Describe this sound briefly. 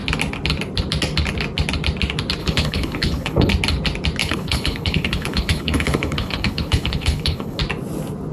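Mechanical keyboard with KTT Red Wine linear switches lubed with Krytox 205G0, a gasket-mounted polycarbonate plate and a black acrylic case, being typed on in a fast, continuous patter of keystrokes.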